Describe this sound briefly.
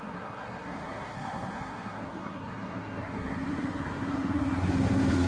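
Engine and road noise of a moving road vehicle.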